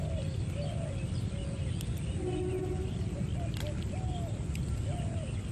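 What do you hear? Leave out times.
Outdoor ambience with birds calling over a constant low rumble. A quick run of short, high chirps comes first.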